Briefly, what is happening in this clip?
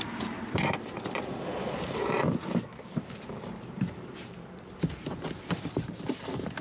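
Gloved hands working a wiring harness in behind a plastic trim panel: irregular clicks, knocks and scrapes of plastic, with rustling of the wiring between them.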